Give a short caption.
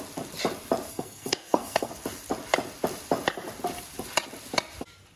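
A metal wok spatula scraping and turning fried rice in a metal wok, with quick repeated strokes and the rice sizzling.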